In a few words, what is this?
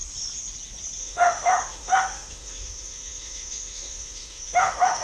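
dog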